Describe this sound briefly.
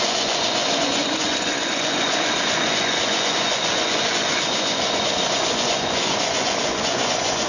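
Shop drilling machine running, its drill bit cutting down into the head of a seized steel action screw in a Mauser 1895 rifle's trigger guard to drill it out. The sound is steady.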